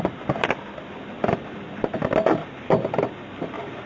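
Hands handling parts and tools under the hood: a string of irregular short clicks, taps and scrapes of hard plastic and metal.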